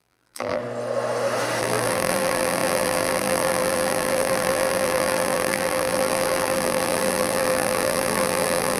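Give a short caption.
A couple of faint clicks.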